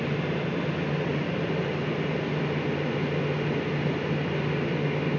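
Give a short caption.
Steady machinery drone of a large ship underway, with a constant low hum and an even rushing noise over it.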